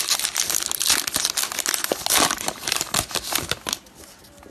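Foil trading-card pack being torn open by hand, the wrapper crinkling and crackling. Two louder rips come about a second and two and a half seconds in, and the crackling stops about four seconds in.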